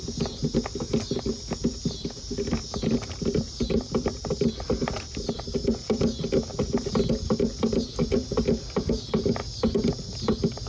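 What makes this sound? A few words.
tapping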